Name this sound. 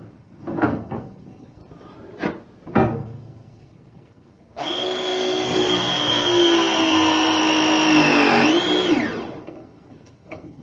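press tool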